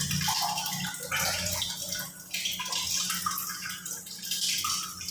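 Water trickling and splattering from the leaking threaded joint between a brass float valve and a PVC pipe fitting, with irregular drips and spatters.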